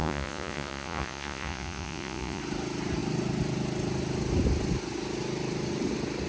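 A small engine running steadily as a low drone, cutting out abruptly for a moment near the end.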